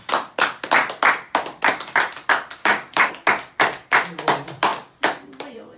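A small group of people clapping together in a steady rhythm, about four claps a second, dying away near the end.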